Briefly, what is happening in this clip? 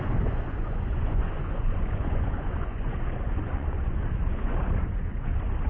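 Wind rumbling on the microphone over small waves lapping at a sandy shoreline, a steady unbroken wash.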